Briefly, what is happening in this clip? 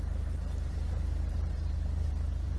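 Kent 28 Launch motorboat's engine running steadily, a constant low hum heard from on board.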